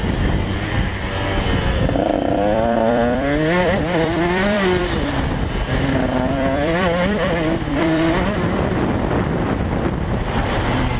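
Two-stroke single-cylinder engine of a KTM 150 XC dirt bike being ridden hard, its pitch climbing and dropping again and again as the rider revs through the gears, with wind buffeting the helmet camera.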